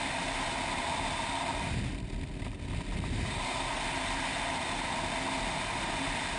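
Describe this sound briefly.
Motorcycle riding at speed: engine and wind rush.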